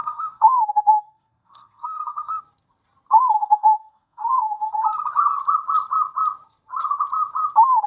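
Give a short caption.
Several zebra doves (perkutut) cooing in turns: short phrases of quick fluttering notes that step down in pitch, repeated with brief pauses.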